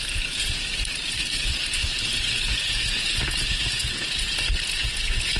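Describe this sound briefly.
Scott Scale 960 mountain bike ridden over a rutted dirt track: tyres rolling on sandy soil, with the bike rattling and knocking over the bumps.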